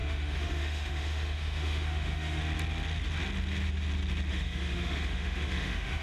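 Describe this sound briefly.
MG Midget's four-cylinder engine at racing speed.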